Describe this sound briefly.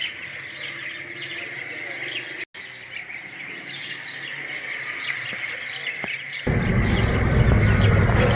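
Birds chirping quickly and continuously.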